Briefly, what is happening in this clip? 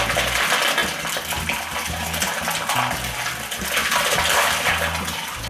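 Fermenting banana wine mash, thick with pulp and foam, pouring from a plastic bucket through a plastic funnel into a glass demijohn: a steady splashing gush that swells and eases.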